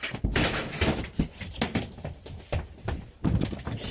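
Two people scuffling: a rapid, irregular run of thumps and knocks as bodies hit each other, the furniture and the floor.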